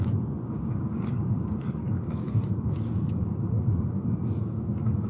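Steady low outdoor rumble, with scattered light clicks and taps of spoons against bowls and soft eating sounds as two people eat.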